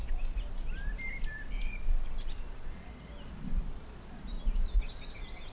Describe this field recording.
Lake Tjeuke is the biggest lake in this province Fryslan. You can hear many birds, a passing airplane and (shortly) my dog Lola.